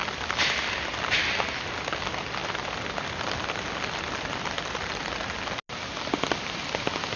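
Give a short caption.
Steady rain falling on paving and trees.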